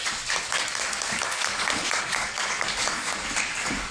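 Audience applauding, with a few louder claps close by in the middle, dying away near the end.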